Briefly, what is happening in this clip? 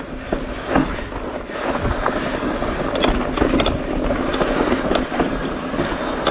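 Electric mountain bike rolling along a dirt trail: a steady rough rolling and rattling noise with a faint steady hum, and scattered sharp knocks as the bike goes over bumps.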